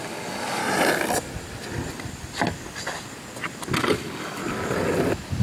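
Longboard wheels rolling on asphalt, a couple of sharp clacks, then a loud clatter a little after three and a half seconds in as the board comes down on the road from a 180 tiger flip, followed by more rolling.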